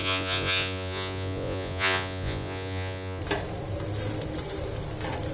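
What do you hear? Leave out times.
Stuffed paratha frying in oil on a steel tawa over a low gas flame, giving a faint steady sizzle. A metal spatula taps and scrapes on the tawa several times.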